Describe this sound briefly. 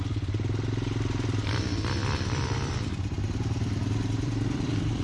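Off-road vehicle engine running under load as it is ridden over a rough, muddy track.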